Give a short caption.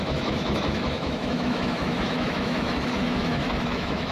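A single-cylinder horizontal diesel engine, of the water-cooled hopper type, powering a portable sawmill and running steadily with an even chugging beat.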